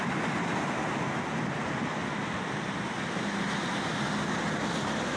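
Steady rushing wind buffeting the microphone, with surf breaking in the distance.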